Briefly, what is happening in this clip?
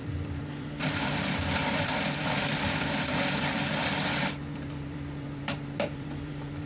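LEGO Technic 42110 Land Rover Defender drivetrain whirring and clattering, its plastic gears and engine pistons turning as the wheels are spun.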